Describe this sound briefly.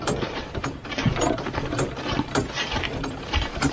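Irregular rustling with many small clicks, knocks and rattles, as of footsteps through brush and strapped-down gear shifting while a canoe is carried over a portage trail.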